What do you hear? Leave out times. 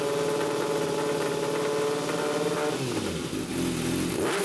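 2014 Kawasaki ZX-6R's inline-four engine running through a Lextek XP13C carbon slip-on silencer.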